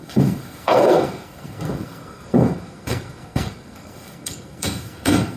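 A hammer knocking in about eight irregular strikes, a half-second to a second apart, each a short sharp knock.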